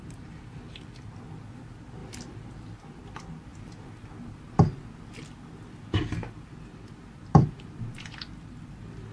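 Soup being ladled from a stainless steel pot into a bowl: soft scooping and pouring sounds, with three sharp knocks of the ladle against the pot or bowl in the second half, about a second and a half apart.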